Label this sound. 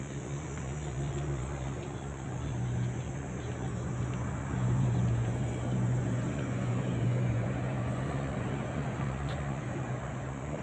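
engine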